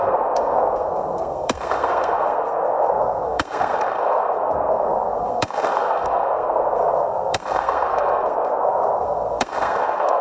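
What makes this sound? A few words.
pistol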